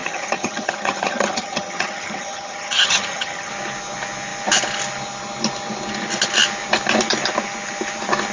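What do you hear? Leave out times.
Hand-assembly sounds: a small screwdriver driving screws into a cooling fan's wire guard and frame, with irregular clicks, taps and light scraping of small metal and plastic parts being handled, a few sharper ticks standing out, over a faint steady hum.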